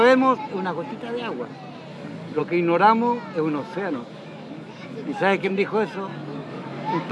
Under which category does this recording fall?
Speech > Solo speech